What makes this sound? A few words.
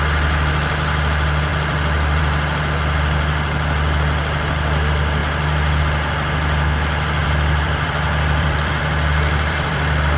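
diesel locomotive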